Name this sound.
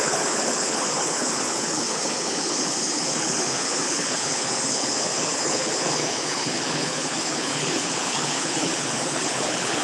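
ambient noise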